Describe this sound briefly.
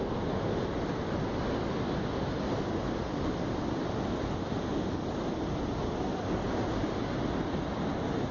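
Iguaçu Falls: a huge volume of brown floodwater plunging and crashing, heard as a loud, steady rush of water.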